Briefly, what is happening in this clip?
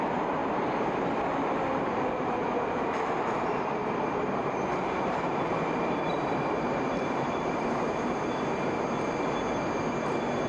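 Moscow Metro train running at speed: loud, steady rumble and rail noise. Thin, high wheel squeals run through it.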